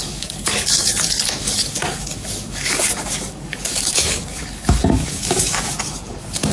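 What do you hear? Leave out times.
Ripe watermelon flesh and rind being pulled apart by hand: a run of short, wet crackling tears at irregular intervals.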